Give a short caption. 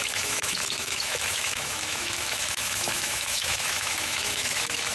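Cornstarch-coated pork ribs deep-frying in hot canola oil, a steady sizzle full of small crackling pops as the pieces are lowered in one at a time.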